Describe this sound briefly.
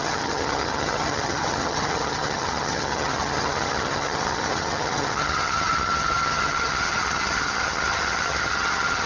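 Engine and belt drive of a 1968 Stothert and Pitt W28 Mk1 roller running on test.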